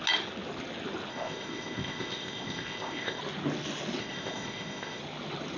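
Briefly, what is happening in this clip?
Plov broth boiling in a cast-iron kazan: a steady bubbling hiss, with a few sharp knocks.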